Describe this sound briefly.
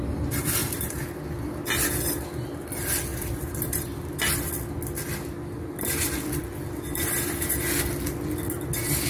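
A steel spoon clinking and scraping against a stainless-steel bowl, and crisp sev (omapodi) rustling and crunching as batter is pressed into it by hand.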